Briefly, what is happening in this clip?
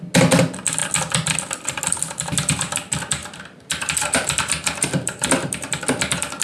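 Cosmic Byte GK-16 mechanical keyboard with Outemu Blue clicky switches, typed on quickly.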